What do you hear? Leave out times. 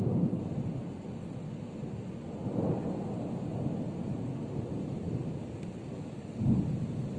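Thunder.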